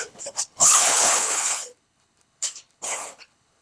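A person breathing out hard once, a hiss of about a second that fades away, followed by two brief faint sounds.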